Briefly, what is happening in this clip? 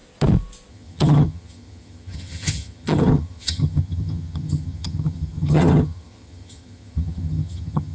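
Handling noise on a Zoom H3-VR ambisonic microphone as it is touched.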